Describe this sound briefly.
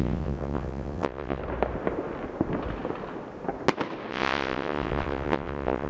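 New Year's fireworks and firecrackers going off all over the city at once.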